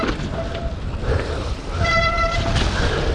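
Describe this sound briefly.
Mountain bike disc brakes squealing in several short pitched bursts as the rider brakes, over steady wind and trail noise.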